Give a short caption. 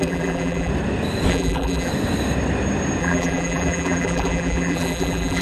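Inside a KiHa 40 diesel railcar: the diesel engine's low, rhythmic throb under steady rail and running noise.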